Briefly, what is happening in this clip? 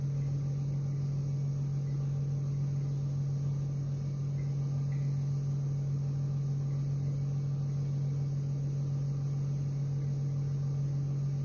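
A steady low machine hum with a constant hiss over it, unchanging throughout.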